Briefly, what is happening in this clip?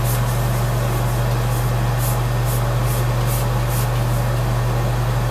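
Cat pawing and rubbing against the side of an empty bathtub, making short scratchy squeaks in two clusters.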